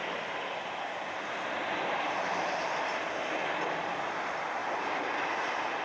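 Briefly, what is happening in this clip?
Boeing 787 airliner passing overhead on final approach: a steady jet engine rush.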